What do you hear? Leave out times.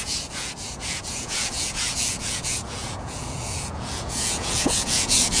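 A carbon fishing pole being pulled back hand over hand.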